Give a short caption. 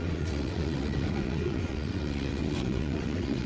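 Loaded coal gondola cars of a freight train rolling past close by: a steady rumble of steel wheels on rail with irregular clatter, and faint high steady tones running through it.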